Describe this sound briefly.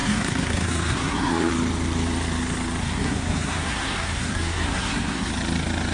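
Bell 407 helicopter running on the ground, its turbine and rotor giving a loud, steady drone with a low rotor throb.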